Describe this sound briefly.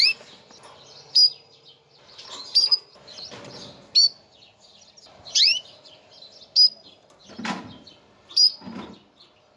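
Female canary's mating call.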